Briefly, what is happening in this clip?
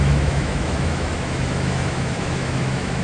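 Fast-flowing river current rushing steadily.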